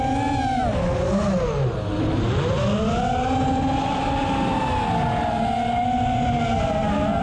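FPV quadcopter's 2205 brushless motors and 5-inch three-blade props whining in flight. The pitch drops as the throttle is cut for about two seconds, then climbs back and holds steady, with a brief dip near the end, over a low rushing noise.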